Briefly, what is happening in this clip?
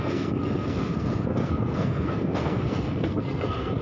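Passenger train running at speed, heard from an open coach door: a steady rumble with wheel clatter over the rail joints, and a thin high squeal from the wheels held throughout.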